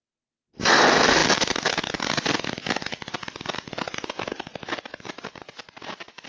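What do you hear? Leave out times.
Chemical explosion blast heard through a security camera's microphone.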